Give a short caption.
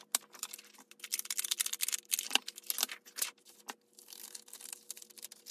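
Sheets of printed paper being handled at a table.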